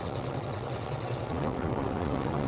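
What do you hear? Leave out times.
Heavy diesel engine running steadily.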